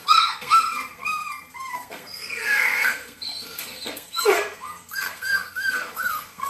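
Four-week-old puppy whining, a run of short high-pitched cries about two or three a second, with a lower, louder cry about four and a half seconds in.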